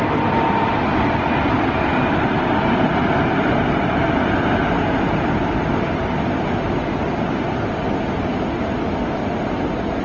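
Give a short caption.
Passenger train hauled by an electric locomotive running past on the line, its coaches rolling by with a steady rumble and rattle of wheels on rail.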